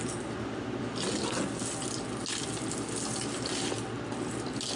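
Jewelry being handled and sorted: a few light clicks and clinks over faint rustling, the sharpest about two and a half seconds in and again near the end.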